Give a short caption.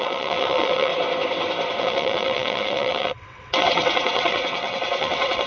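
Battery-powered toy helicopter's small electric motor and gears running with a steady rattling buzz.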